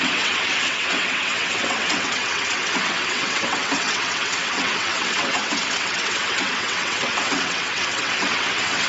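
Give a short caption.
Automatic three-head rotary plastic-cap assembly machine running: a steady, dense rattling hiss made of many small clicks.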